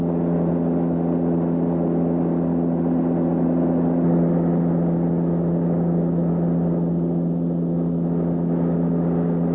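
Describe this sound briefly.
Steady cabin drone of a Beechcraft King Air 200's twin turboprop engines and propellers in cruise flight: an even hum made of several held tones, with no change in pitch.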